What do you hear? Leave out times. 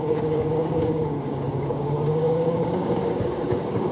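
Small rail car rolling along narrow-gauge track, its steel wheels rumbling on the rails with a wavering hum.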